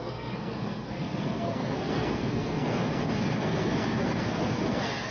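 HO scale model train, a Santa Fe passenger train led by two steam locomotives, running across a model steel trestle. Its running noise grows louder as the locomotives come closest, peaking a little past halfway.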